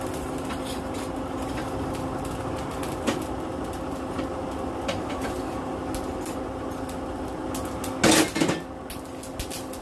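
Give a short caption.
Steel tongs and forge tools clinking and clanking against metal at a coal forge, with a few loud clanks.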